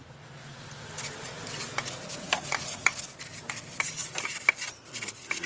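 Stiff brush scrubbing oily, diesel-wet grime off an engine's pulleys and timing gears: a quick run of scratchy strokes and small clicks that stops about five seconds in.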